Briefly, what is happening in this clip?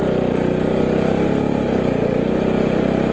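Motorcycle engine running as it is ridden over a rocky dirt track, its revs rising and falling with the throttle.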